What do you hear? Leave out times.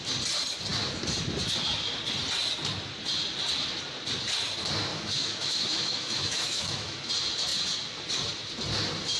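Automatic high-speed wire mesh welding machine running, welding 3–6.5 mm steel wire into mesh: a rapid, uneven run of metallic clanks and knocks from the welding heads and wire feed cycling, over a steady high hiss.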